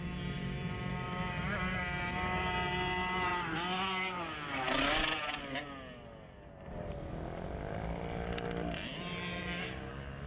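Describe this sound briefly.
Small 50cc two-stroke kids' motocross bikes racing, engines revving up and down.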